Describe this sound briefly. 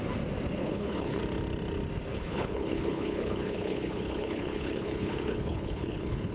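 Go-kart engine running hard under the driver, its pitch climbing slowly as the kart accelerates down a straight.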